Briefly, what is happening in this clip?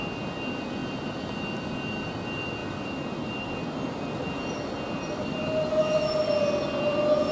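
Southeastern Class 395 Javelin electric train creeping into the platform and drawing to a stand: a steady hum with a thin high whine from its equipment.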